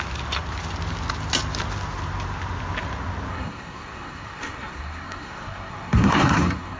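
A few faint knocks and clicks, then a loud heavy thud with a scrape lasting about half a second, about five and a half seconds in. A low rumble underneath stops about three and a half seconds in.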